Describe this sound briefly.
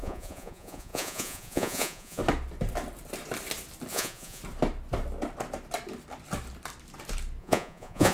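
Sealed boxes of 2020 Panini Select football cards being unwrapped and opened by hand: plastic wrap crinkling and tearing, with cardboard and foil packs rustling and tapping in irregular bursts.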